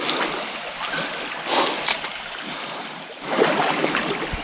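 Shallow creek trickling over stones, with footsteps and brushing through grass along the bank. One sharp click about two seconds in.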